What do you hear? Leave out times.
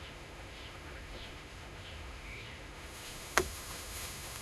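Pieces of raw lamb slapped by hand onto the hot clay wall of a tandoor.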